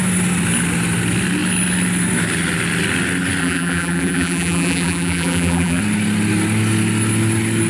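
Lifted Ford Super Duty mud truck's diesel engine running hard under load as it churns through a deep mud pit: a steady drone that shifts slowly in pitch, with a high whistle above it, and mud and water splashing.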